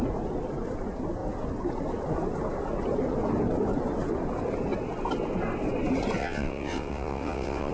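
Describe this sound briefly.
Steady low rushing noise of an underwater recording.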